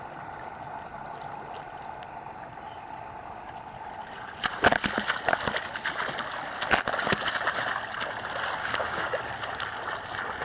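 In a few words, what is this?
swimmer splashing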